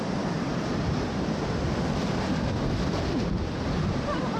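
Whitewater of a Colorado River rapid rushing around a raft, a loud steady rush with wind buffeting the microphone.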